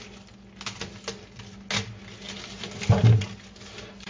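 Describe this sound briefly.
Plastic turkey wrapper being cut open and peeled off a raw turkey: irregular crinkling and rustling of the plastic.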